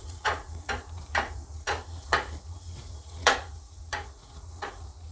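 Metal potato masher pressing boiled potatoes in a kadhai and knocking on the pan's bottom: about ten sharp taps, roughly two a second, the loudest about three and a half seconds in, stopping shortly before the end.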